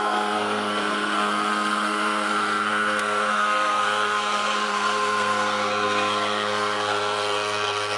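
Thermal fogging machine running while spraying insecticide fog, its engine giving a loud, steady drone that holds one pitch throughout.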